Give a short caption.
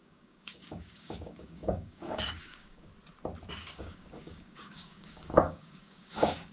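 Wooden spoon stirring flour into a sticky yeast dough in a glass mixing bowl: scattered scrapes and knocks of the spoon against the bowl.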